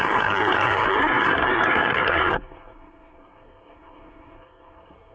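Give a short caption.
Red cordless driver motor running under heavy load, driving a long 6-inch TimberLOK screw through OSB into a spruce log.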